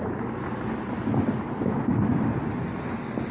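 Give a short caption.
Distant fireworks booming at irregular intervals.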